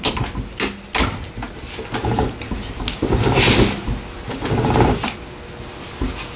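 Eaton Posi limited-slip carrier turned back and forth by hand on a splined shaft in a vise, to feel the preload of its newly shimmed clutch packs. A few sharp metal clicks come in the first second, then three or four longer scraping, dragging sounds as the case is worked round against the clutches.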